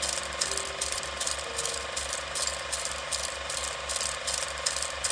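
Steady mechanical clatter of a running film projector, about five even beats a second, with a faint steady whine under it.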